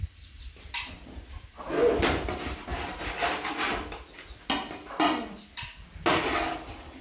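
Irregular knocks and clattering of hard objects being handled, about half a dozen sharp strikes, some ringing briefly.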